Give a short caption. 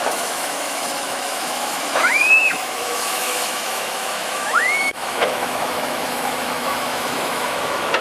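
Komatsu hydraulic excavators working, their diesel engines and hydraulics running steadily with a hiss while digging soil.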